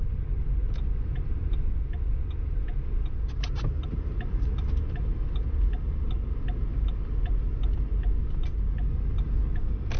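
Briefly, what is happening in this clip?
Steady low road and engine rumble heard inside a vehicle's cab as it drives on a snow-packed road.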